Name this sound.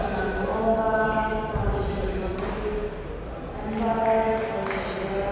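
badminton rally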